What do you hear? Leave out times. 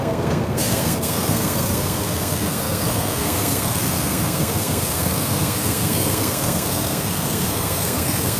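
Compressed-air gravity-feed spray gun hissing steadily as it sprays coating onto a car body. The hiss thins out briefly a few times, at the breaks between passes.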